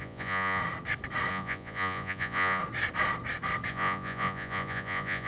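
Steel card scraper held almost flat, taking paring cuts across the end grain of a wooden workpiece: a quick run of short scraping strokes, several a second.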